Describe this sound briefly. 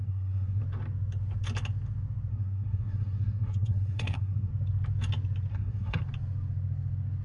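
Hand wrench clinking against a battery terminal nut and clamp as the negative cable is tightened down, a scatter of irregular sharp metallic clicks. Under it runs a steady low hum.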